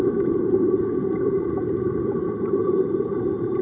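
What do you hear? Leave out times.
Muffled underwater noise.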